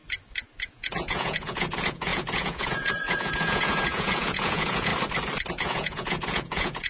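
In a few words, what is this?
ticking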